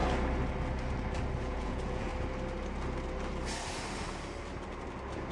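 Concrete mixer truck's engine running steadily while wet concrete slides down the steel discharge chute. About three and a half seconds in comes a short hiss lasting about a second.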